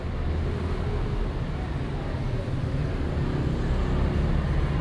walking in the Vegetables and fruit wholesale market, traffic sound, Binaural recordings, Sony PCM D100+ Soundman OKM II